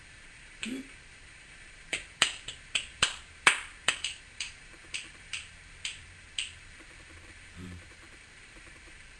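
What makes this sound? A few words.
parrot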